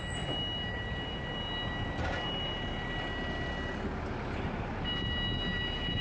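Hovercraft engines and lift fans running steadily while the craft stands on its pad, with a low rumble and a steady high tone that drops out about four seconds in and comes back a second later. A single sharp knock about two seconds in.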